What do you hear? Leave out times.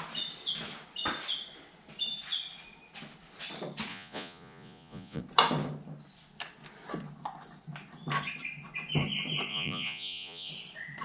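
Small birds chirping in short repeated calls.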